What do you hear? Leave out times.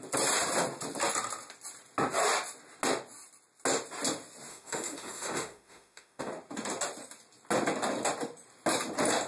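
Wooden kitchen cabinets being smashed apart with a wooden pole.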